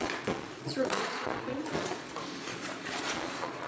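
Cardboard toy box being pulled open by hand: irregular scraping, rustling and sharp clicks of the cardboard lid and inner packaging.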